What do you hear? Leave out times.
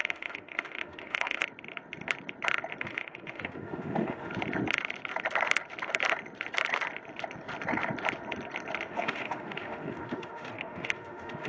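Bicycle rolling along a dirt and gravel trail: tyres crunching over the surface, with constant small rattles and knocks from the bike as it rides over the bumps.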